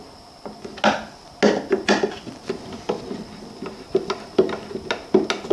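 Phillips screwdriver turned by hand, driving a screw into a 3D-printed plastic enclosure pillar: a run of irregular small clicks and ticks as the screw is snugged up, the loudest a little after a second and around two seconds in, over a faint steady high tone.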